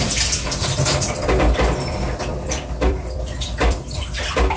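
Water from a kitchen tap running into a stainless steel sink while gloved hands wash something under it, with a few small knocks and clatters in the basin.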